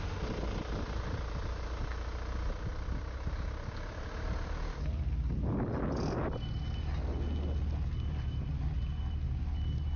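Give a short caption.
A vehicle on the road.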